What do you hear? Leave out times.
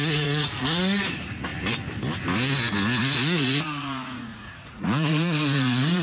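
2020 Yamaha YZ250 single-cylinder two-stroke dirt bike engine revving hard under load. Its pitch rises and falls with the throttle, with several brief drops where the throttle is shut off.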